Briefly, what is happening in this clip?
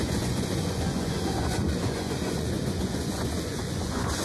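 Norfolk Southern freight train's cars (covered hoppers, centerbeam flatcars, tank cars) rolling past at speed: a steady rumble of steel wheels on rail, with rhythmic clickety-clack as the wheel trucks cross rail joints.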